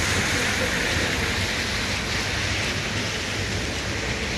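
Steady rain falling on wet pavement, with the hiss and low rumble of car tyres on the wet street.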